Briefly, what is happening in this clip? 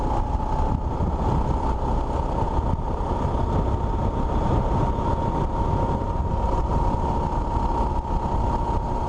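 Go-kart engine running under the driver at speed.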